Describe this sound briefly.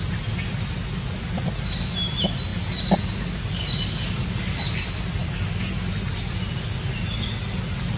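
Forest ambience: a steady high insect drone with short bird chirps scattered through it, over a low steady rumble.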